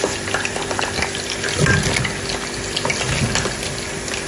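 Cauliflower florets tipped from a metal colander into a pot of boiling water, with bubbling and crackling throughout and one louder splash and knock about one and a half seconds in.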